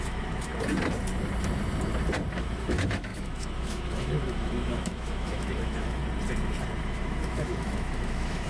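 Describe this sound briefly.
Steady low hum inside a standing JR West 221 series electric train, heard from behind the cab, with low voices and a few sharp knocks.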